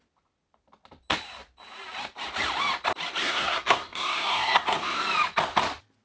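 Cordless power driver running number 8 2.5-inch GRK washer-head screws into pressure-treated 2x6 lumber, in several short trigger bursts followed by a longer run, the motor's pitch wavering under load.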